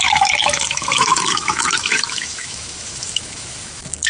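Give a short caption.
Dripping, splashing water sound.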